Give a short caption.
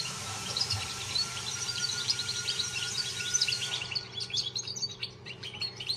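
A young songbird in training, singing a long, continuous run of rapid high chirps and twitters.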